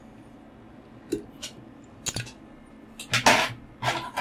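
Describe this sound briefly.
Light clicks and scrapes of fly-tying tools and thread being handled while the finishing knot is tied off on the fly: a few isolated clicks.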